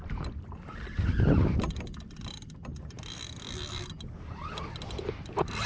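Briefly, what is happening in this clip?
Water sloshing and slapping against a plastic fishing kayak's hull, with scattered knocks from handling the rod and gear.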